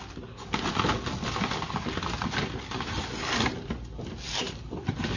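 Water at a rolling boil bubbling in a stainless steel pot as dry lasagna noodles are slid in.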